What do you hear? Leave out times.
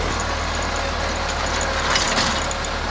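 Compact tractor running a rear rotary tiller through the food plot, heard close as a loud rumble.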